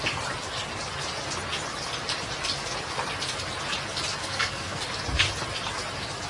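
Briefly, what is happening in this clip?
Steady rain falling.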